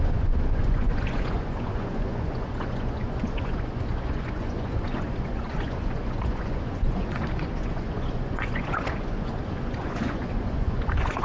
赤馬漁港, Xiyu Township - Waves and tides
In the dock, Waves and tides
Zoom H6 +Rode NT4
Xiyu Township, 澎5鄉道, 22 October 2014